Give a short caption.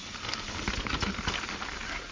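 Mountain bike riding down a rough dirt trail, heard from a camera carried on the ride. Wind rumbles on the microphone over a steady rush of tyre noise, and the bike knocks and rattles often over bumps.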